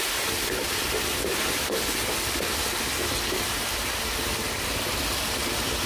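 Red curry paste with lemongrass and Thai ginger frying in oil in a nonstick wok, a steady sizzle, with a wooden spatula scraping and knocking the pan a few times in the first three seconds as the sauce is stirred down until it starts to dry. The sound cuts off suddenly just before the end.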